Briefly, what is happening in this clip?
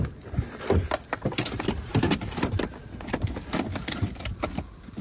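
A dog climbing into a car and scrambling across the front seats and centre console: scattered knocks, scuffs and clinks.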